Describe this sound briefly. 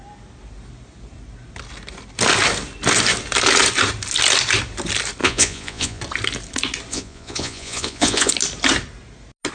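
Slime worked by hand: loud crackling, squelching bursts.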